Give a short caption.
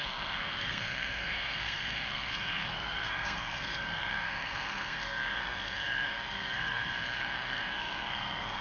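Nose and ear hair trimmer running continuously with a steady electric buzzing whine.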